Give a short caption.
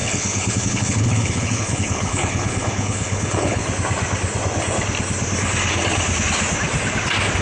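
Royal Enfield Himalayan's single-cylinder engine running at low speed with a steady, even beat as the motorcycle rolls slowly over a suspension bridge's metal-grating deck.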